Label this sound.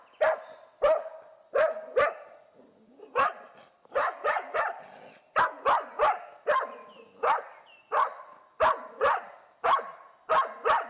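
dog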